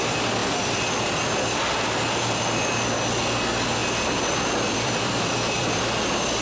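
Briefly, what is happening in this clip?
Steady whirring drone of running screen-printing machinery and blowers, with a low hum and a high whine that wavers slightly in pitch.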